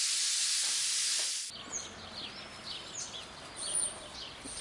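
Shower water spraying with a steady, loud hiss that cuts off abruptly about two seconds in. Then small birds chirping repeatedly over a low rumble of street traffic.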